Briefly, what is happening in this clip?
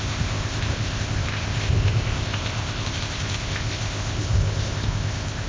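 Cars crawling along a slush-covered street: engines running with a steady low hum under the hiss of tyres in wet slush, and a few brief low bumps.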